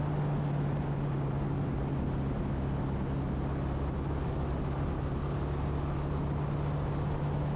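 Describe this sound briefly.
Motorcycle engine running steadily at cruising speed: a continuous low hum with rushing road and wind noise over it.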